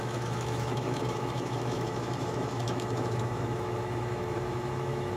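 Benchtop drill press running steadily with a hum and a faint whine while its bit drills a deep pilot hole into the edge of an aluminum plate.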